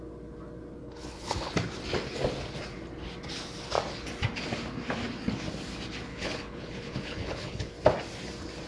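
Paper pages of a picture book rustling and being turned and handled close to the microphone, with irregular clicks and taps. It starts about a second in after a stretch of quiet room hum, and the sharpest tap comes near the end.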